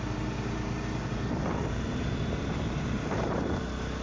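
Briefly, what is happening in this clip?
ATV (quad bike) engine running steadily under way on a gravel track.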